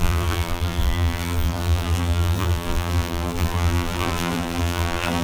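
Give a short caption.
Steady low rumble on the microphone, with scattered light clicks and crunches from moving along a dirt woodland path.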